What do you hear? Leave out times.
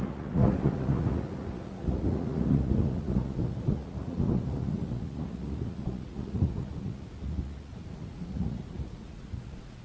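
Thunder during a heavy thunderstorm, over steady rain.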